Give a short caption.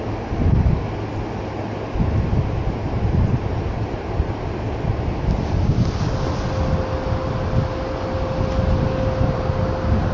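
Wind buffeting the microphone, giving irregular low rumbles over a steady outdoor hiss.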